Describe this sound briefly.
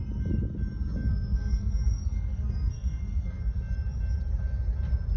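Freight cars rolling past: a steady heavy rumble of wheels on rail, with thin steady high tones over it.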